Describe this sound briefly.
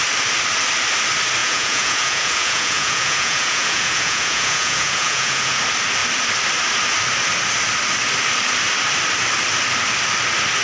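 Heavy rain falling steadily on pavement, grass and puddles, a dense constant hiss.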